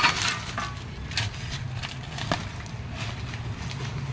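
Digging into earth with a hand tool: a few short scrapes and knocks of the tool working the soil, spaced irregularly.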